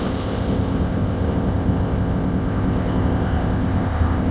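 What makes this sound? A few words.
diesel locomotive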